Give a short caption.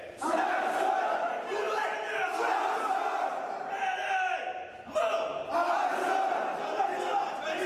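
Many male voices shouting at once: a platoon of Marine recruits yelling together in a large hard-walled squad bay, with drill instructors shouting among them.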